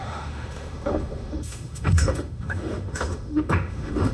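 Hydraulic floor jack being worked by its long handle: a series of clicks and knocks, about two a second, the loudest about two seconds in.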